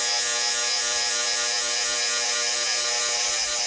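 Bosch GWX 18V-15 SC cordless mini angle grinder with a multi-material cutting disc running steadily as it cuts through 10 mm ribbed steel rebar: a steady motor whine of several tones over a loud grinding hiss. The tool is working on a nearly drained battery and has begun warning that the charge is low.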